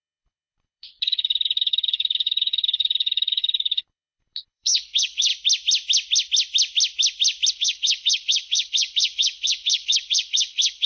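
Prenjak, a small Indonesian warbler, calling loudly. First comes a fast, buzzy, high trill lasting about three seconds. After a short pause follows a long series of sharp rapid notes, about five a second, each sliding down in pitch.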